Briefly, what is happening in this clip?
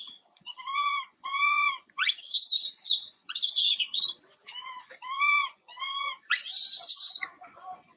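Baby long-tailed macaque crying in distress: a long, broken series of shrill screams, mixed with short arching whimper calls that come in runs of two or three. These are the cries of an infant upset at its mother leaving.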